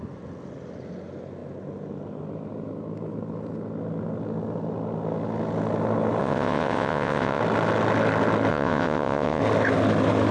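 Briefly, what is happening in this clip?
Rotax 912 four-cylinder engine and three-bladed pusher propeller of an MSquared Breese 2 XD ultralight aircraft.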